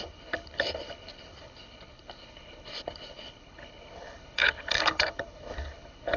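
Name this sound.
gun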